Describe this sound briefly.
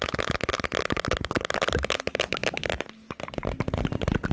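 ASMR trigger sounds: rapid, dense tapping and crackling, mixed with whispering. It goes on steadily.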